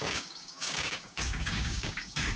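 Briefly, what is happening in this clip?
Irregular clicks, knocks and rustles of someone rummaging among tools and storage to find a spirit level.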